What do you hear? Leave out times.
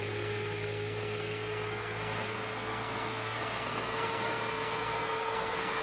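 Tractor engine running steadily under load as it pulls a disk plough through dry soil, with a steady high tone over the engine note.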